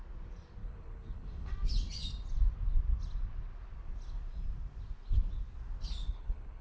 Youstman Street - Wind, Birds and Cars
מחוז ירושלים, מדינת ישראל, 2 April